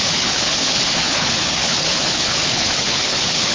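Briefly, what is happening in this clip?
Whitewater rapid rushing: a steady, even hiss of churning river water.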